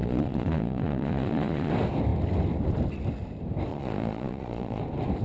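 Strong wind buffeting a GoPro Hero2's microphone, a loud low rumble that rises and falls, over choppy river water splashing around a kayak.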